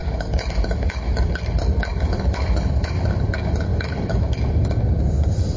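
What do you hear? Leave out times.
Aerosol spray-paint can hissing in short, repeated bursts, the last few longer, over a steady low rumble.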